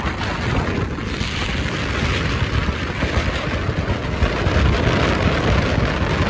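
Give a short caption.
Steady road and wind noise of a car travelling at highway speed, heard from inside the car.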